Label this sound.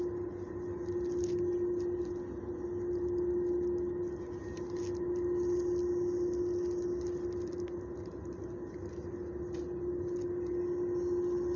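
machine hum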